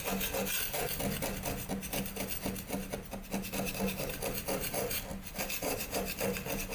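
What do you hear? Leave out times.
Metal scraper blade scraping loose, powdery Artex and plaster off a wall: a continuous run of rapid scratching strokes, with a few louder scrapes along the way.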